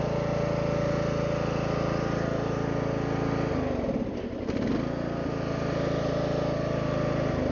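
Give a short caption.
A riding mower's 15.5 hp Briggs & Stratton engine runs steadily.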